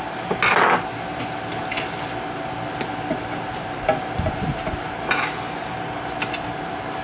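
A screwdriver and hands working metal parts on an old tube-radio chassis: a loud scrape about a second in, then scattered small clicks and knocks as a stubborn part is pried into place. A steady hum runs underneath.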